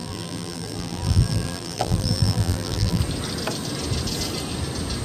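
Wind buffeting the microphone in uneven gusts, with a few short high-pitched chirps above it.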